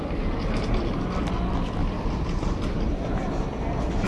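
Airport terminal background noise: a steady low rumble with a few faint clicks scattered through it.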